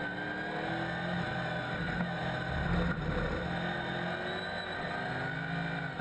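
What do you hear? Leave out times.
Chevrolet Camaro race car's ZZ4 small-block V8 heard from inside the cockpit under racing load, its note rising and falling as the driver works the throttle.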